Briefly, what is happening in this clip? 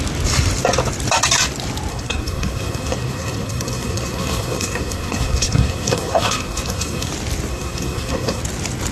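A utensil stirring in a cooking pot, knocking and clinking against it in about eight scattered strokes over a steady hiss.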